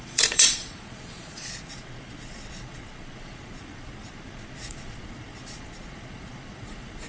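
Pen writing on paper in short scratchy strokes, marking points and drawing a line along a plastic ruler. Two sharp taps about half a second in are the loudest sounds.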